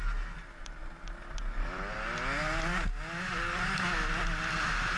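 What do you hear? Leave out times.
Motocross bike engine heard from on the rider, revving up and shifting through the gears, its pitch climbing, breaking off and dropping again several times as the throttle is opened and closed.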